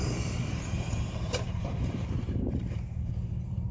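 Radio-controlled cars' motors whining at a high pitch as they speed away, the whine fading out about two and a half seconds in. Under it is a heavy, steady low rumble, and there is a single sharp click about one and a half seconds in.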